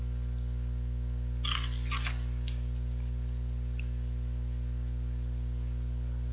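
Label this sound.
eating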